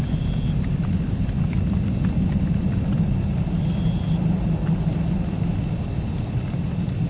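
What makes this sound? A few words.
background ambience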